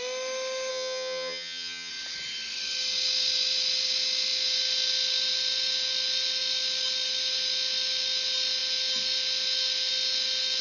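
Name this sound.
rotary tool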